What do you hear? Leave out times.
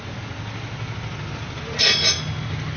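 Steady low background rumble, with sharp metallic clicks.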